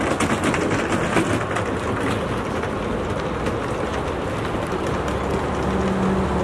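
Steady rumble of passing vehicles in a busy city, with a low hum that swells about five seconds in and fades after a second or so.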